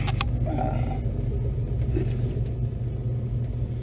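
Steady low rumble in a glider's cockpit as it rolls along a dirt airstrip.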